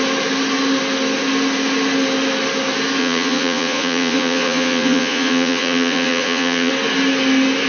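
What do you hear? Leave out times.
Countertop blender running steadily at high speed, puréeing a thick load of bananas, raw peanuts, cilantro and orange-lemon juice into a smoothie. It makes a loud, even motor hum with a whine that holds one pitch throughout.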